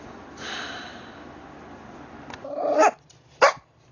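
A chihuahua barking: after a few seconds of quiet room tone, one drawn-out bark, then two short, sharp yaps in quick succession near the end.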